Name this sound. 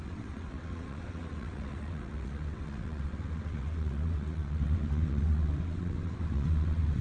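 vehicle engine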